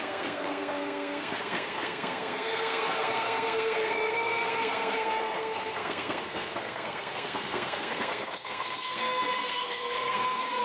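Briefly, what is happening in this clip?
Electric local train (EMU) passing close by, its wheels and carriages making a dense, loud rail clatter.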